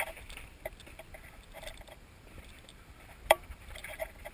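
Footsteps crunching and scuffing on the loose rock and talc rubble of a mine tunnel floor, a few steps a second. There is one sharp click about three and a half seconds in.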